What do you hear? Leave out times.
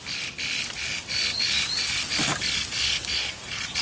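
Forest ambience: birds chirping over a steady high insect drone, with a few sharp clicks and knocks.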